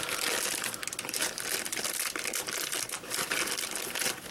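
Thin plastic packaging bag crinkling and crackling as it is torn open and handled to get the clips out, in irregular bursts that stop abruptly near the end.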